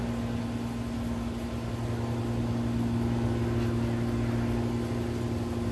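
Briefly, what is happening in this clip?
A steady, low mechanical hum of a running motor.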